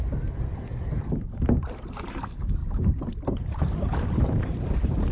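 Double-bladed kayak paddle dipping and splashing in choppy water in irregular strokes, over a low wind rumble on the microphone.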